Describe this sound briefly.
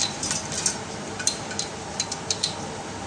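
Irregular light metallic clicks and clinks as a steel high-pressure fuel pipe is handled and fitted against the outlet fittings of a rotary diesel injection pump.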